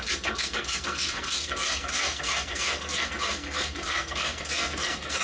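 Handheld spray bottle misting freshly sown seed trays, squirted rapidly in short hissing sprays about five a second, watering the seeds in from the top.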